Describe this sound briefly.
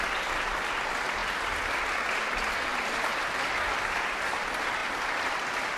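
Audience applauding steadily, a continuous even clatter of many hands.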